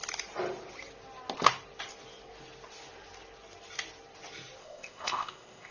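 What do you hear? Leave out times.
Lightsaber hilt parts being handled and fitted together.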